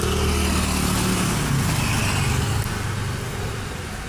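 Low engine hum of a motor vehicle, louder at first and fading away, heard in the background.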